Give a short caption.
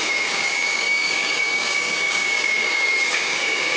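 Steady machinery noise: an even hiss with a constant high-pitched whine, unchanging throughout.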